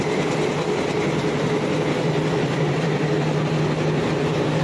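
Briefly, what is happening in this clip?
Small rail vehicle running steadily along a track, with a constant motor hum and a fast, even clatter of wheels on rail.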